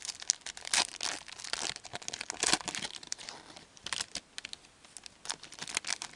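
Hockey card pack wrapper crinkling and tearing as the pack is opened by hand, in a run of irregular crackles loudest about a second in and again near three seconds.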